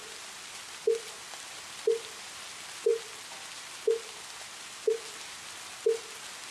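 Wooden fish (muyu), the Buddhist wooden percussion instrument, struck in an even rhythm of one short, quickly fading knock per second, eight strikes, over a steady patter of rain.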